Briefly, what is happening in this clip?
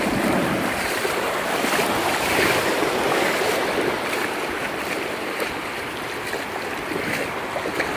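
Small waves washing up over sand and surging through shallow water.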